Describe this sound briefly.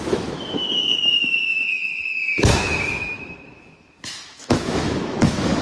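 Daytime aerial fireworks: a dozen sharp shell bursts, each trailing off in a long echo.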